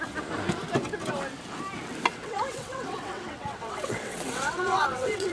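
Voices of several people talking in the background, growing louder near the end, with one sharp knock about two seconds in.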